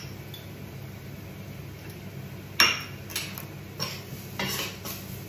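Metal spoon knocking and scraping against a stainless steel frying pan while stirring onions and spices. There is a sharp clink about three seconds in, then several quicker clinks and scrapes, with another loud knock near the end.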